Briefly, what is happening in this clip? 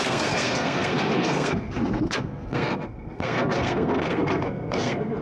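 Electric commuter train running at speed, heard from inside the carriage: a steady rumble of wheels on rails.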